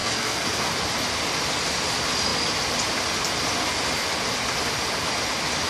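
Heavy rain pouring down, a steady hiss with a few faint ticks.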